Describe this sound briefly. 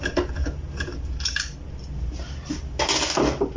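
Light clicks and metallic taps of a long screwdriver and screws against the plastic and metal parts of an opened espresso machine being taken apart.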